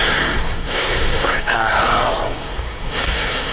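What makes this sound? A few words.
breathing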